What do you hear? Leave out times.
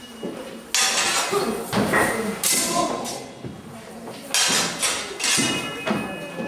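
Swords clashing repeatedly in a mock sword fight: sharp strikes at irregular intervals, several of them leaving a brief metallic ring.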